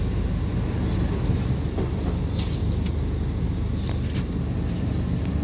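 Steady low rumble inside a car's cabin in storm wind, with a few faint ticks.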